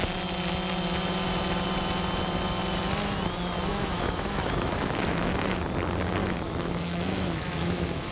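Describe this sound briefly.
Multirotor drone's motors and propellers whining steadily, heard from its own on-board camera.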